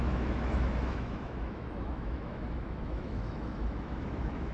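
City street traffic noise: a steady hum of cars and buses on a busy road, with a low rumble that eases after about a second.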